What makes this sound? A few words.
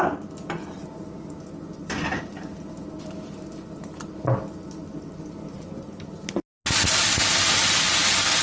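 frying food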